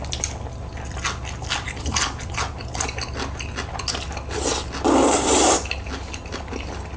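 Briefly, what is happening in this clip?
Jjajangmyeon (black-bean-sauce noodles) being slurped up from the bowl: four short slurps spread through, with soft wet eating sounds between. A steady low hum runs underneath.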